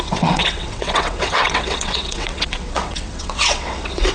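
A person biting into and chewing a piece of deep-fried sushi roll close to the microphone: a bite about half a second in, then crunchy, wet chewing sounds at irregular intervals.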